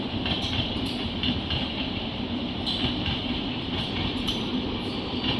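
Indian Railways passenger coaches rolling past close by at speed: a steady rumble and hiss of wheels on rail, with sharp clacks about once or twice a second as the wheels cross rail joints.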